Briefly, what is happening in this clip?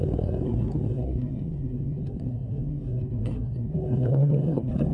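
V8 car engine heard from inside the car while driving.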